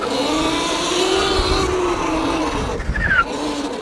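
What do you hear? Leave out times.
Electric motocross bike's motor whining while being ridden, its pitch rising and falling with the throttle, over a low rumble of tyres and wind.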